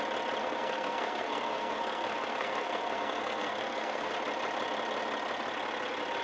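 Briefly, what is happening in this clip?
Caterpillar 3406E inline-six diesel engine in a Freightliner truck idling steadily, freshly started after an oil change.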